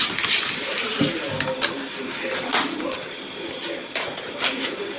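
Sharp plastic clicks and taps from a laptop display lid and its front bezel being handled and laid down, with one louder click about halfway through and two more near the end.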